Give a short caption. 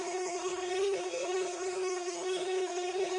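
Hydraulic press's one-minute timer alarm sounding as a steady buzzing tone, signalling that the pressing time is finished.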